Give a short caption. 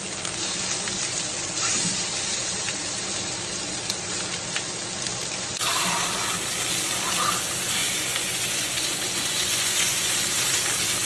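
Seasoned chicken drumsticks searing in hot olive oil in a stainless steel skillet: a steady sizzle with scattered crackles, browning the outside of the meat.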